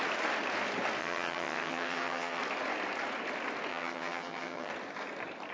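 Audience applauding at the end of a gymnastics routine, the clapping fading out near the end.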